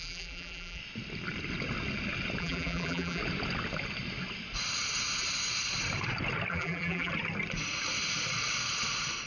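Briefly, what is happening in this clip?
Scuba diver breathing through a regulator underwater.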